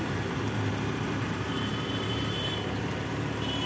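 Steady vehicle engine and traffic noise. A faint high tone sounds twice, about two seconds in and again near the end.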